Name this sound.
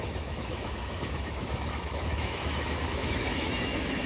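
passenger train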